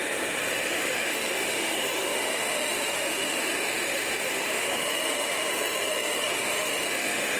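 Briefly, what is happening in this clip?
Corded handheld vacuum cleaner running steadily, a rushing whine whose pitch wavers as the nozzle is worked over the floor, sucking up cat litter and scratching-post debris.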